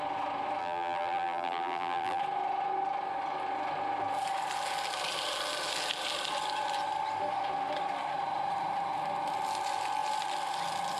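Twin-shaft shredder running with a steady whine from its motor and gearbox. From about four and a half seconds in, and again near the end, coconut shell and husk are torn apart between the rotating blades, adding a rough grinding noise over the whine.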